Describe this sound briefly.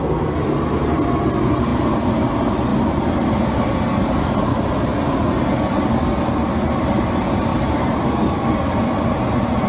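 Pressure washer steam cleaner with a torch-heated mono-tube boiler: a steady hum.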